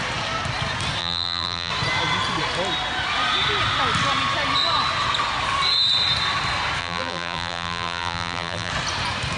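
Busy gymnasium with hardwood courts: many voices chattering at once and volleyballs bouncing on the floor. A few short, high steady tones cut through, the loudest about five and a half seconds in.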